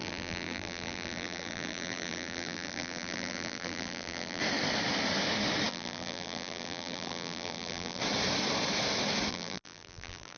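River water rushing, a steady, even noise that cuts off abruptly about nine seconds in.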